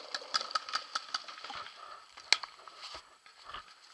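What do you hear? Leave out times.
Paintballs rattling and clicking as a pod is emptied into a paintball marker's hopper.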